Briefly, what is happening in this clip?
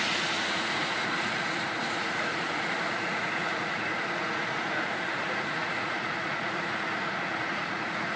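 Cars passing on a wet road, their tyres hissing as each swells and fades; four go by.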